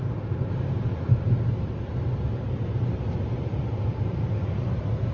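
Car engine and tyre noise heard from inside the cabin while driving: a steady low rumble, with a short thud about one and a half seconds in.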